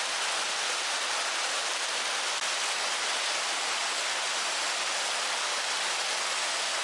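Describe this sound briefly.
Rain falling steadily, an even rushing hiss with no break.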